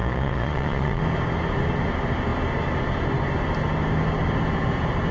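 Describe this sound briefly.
Fire engine's diesel engine running steadily at idle, a constant low hum heard from inside the cab.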